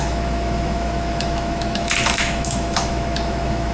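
A handful of faint, scattered computer keyboard clicks while working at a computer, over a faint steady hum.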